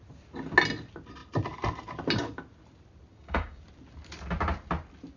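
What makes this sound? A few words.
handling noise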